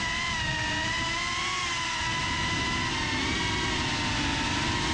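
GEPRC CineLog35 cinewhoop's four brushless motors and ducted propellers whining steadily, the pitch wavering slightly up and down with the throttle. Heard from the GoPro mounted on the drone, under a rough low rush of wind and prop wash.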